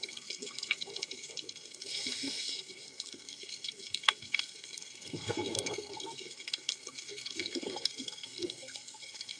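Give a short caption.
Scuba diver breathing underwater through a regulator.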